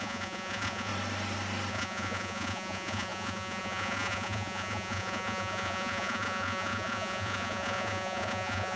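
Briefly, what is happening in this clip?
Diesel engine of a 1979 Mighty Mite sawmill running steadily under load while its vertical and horizontal circular saw blades cut through a log lengthwise, with a constant low engine drone and the steady whine of the blades over it.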